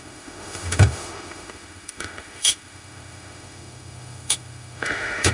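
Slipjoint pocket-knife blades on Old Timer 8OT Senior Stockman knives snapping open against their backsprings: about five sharp, separate clicks a second or more apart, the loudest near the middle. There is a softer handling thump about half a second in.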